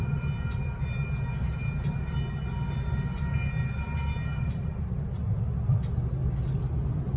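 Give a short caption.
Railroad crossing signal bell striking at a regular beat while a Siemens-Duewag U2A light rail train passes with a steady low rumble.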